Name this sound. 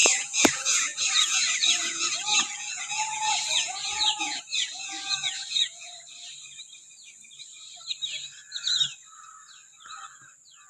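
birds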